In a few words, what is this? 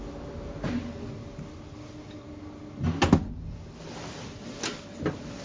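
elevator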